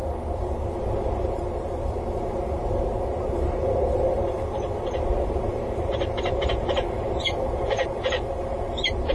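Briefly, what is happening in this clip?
Peregrine falcons calling in short runs of quick repeated notes.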